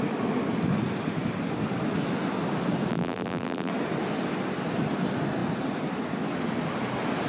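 Rough sea surf breaking and washing up a sand-and-shell beach, a steady wash of waves.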